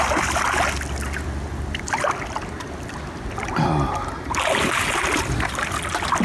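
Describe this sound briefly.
Flathead catfish thrashing and splashing at the water's surface as it is played beside the boat, in repeated bursts.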